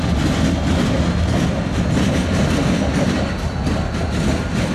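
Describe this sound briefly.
Two CSX EMD diesel locomotives passing close by, their engines running as the wheels click over the rail joints.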